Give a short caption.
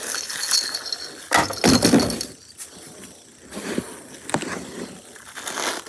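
Hard plastic baby toys being handled and shifted in a woven basket, rustling and clattering.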